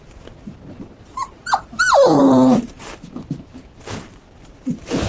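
American Collie puppy giving two short squeaks, then one loud whining cry about two seconds in that falls steeply in pitch. A few faint rustles follow.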